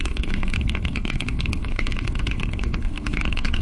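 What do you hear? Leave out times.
Steady, continuous typing on an ai03 Vega mechanical keyboard: Gateron 8008 Ink linear switches lubed with Krytox 205g0, ePBT keycaps, in a POM plate with PCB and case foam. It is a rapid, even stream of keystrokes.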